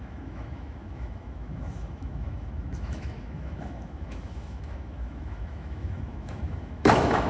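A steady low rumble with a few faint knocks, then a sudden loud thump near the end.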